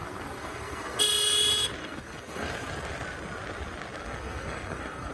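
Steady motorcycle riding noise, engine and wind on the microphone, with one short horn beep about a second in, lasting under a second.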